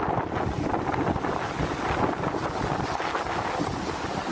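Strong wind buffeting the microphone in a steady roar, with sea waves washing and splashing against a concrete breakwater.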